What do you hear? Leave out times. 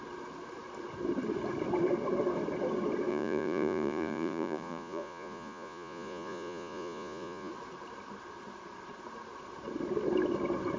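Scuba diver breathing through a regulator underwater. Each breath is a short high hiss on the inhale.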